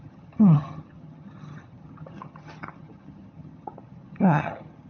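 Two short grunts, each falling in pitch, a little under a second in and again near the end, with faint clicks of parts being handled in between.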